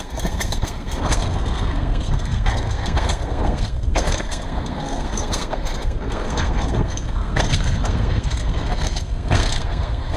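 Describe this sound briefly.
Mountain bike ridden over a loose gravel trail: tyres rumbling and crunching on stones, with the chain and frame rattling and clicking over the bumps.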